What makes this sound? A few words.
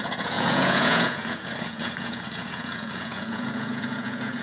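truck engine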